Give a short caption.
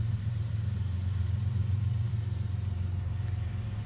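Norfolk Southern GE ES44AC diesel locomotives rumbling as they pass slowly at the head of an empty coal train. The engines make a steady low drone that swells and eases as the units go by.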